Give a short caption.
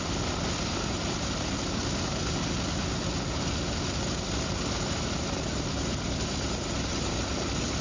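F4U Corsair's Pratt & Whitney R-2800 radial engine running steadily on the ground, its propeller turning. The sound is loud and even, with no change in speed.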